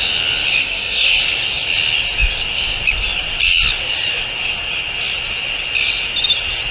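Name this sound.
birds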